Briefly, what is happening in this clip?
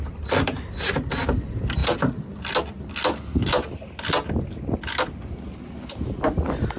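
Cordless drill driving screws into a stainless steel rod-holder mount.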